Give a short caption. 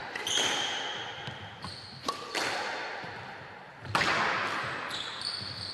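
Squash rally.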